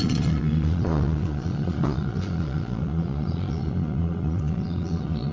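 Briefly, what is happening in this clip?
Farrier's hammer tapping on the nails of a nailed-on horseshoe.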